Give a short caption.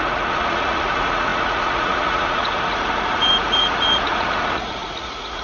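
A vehicle engine idling steadily, its note shifting a few times.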